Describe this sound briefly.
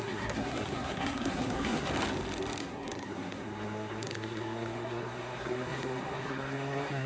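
Renault Supercinco (Super 5) Campus engine pulling at road speed, heard from inside the cabin with road noise.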